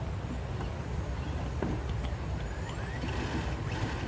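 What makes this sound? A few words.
RC car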